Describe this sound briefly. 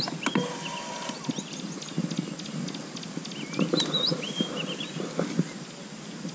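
A bird calling again and again in short chirps that bend up and down in pitch. Low muffled bumps run underneath, with two sharp knocks.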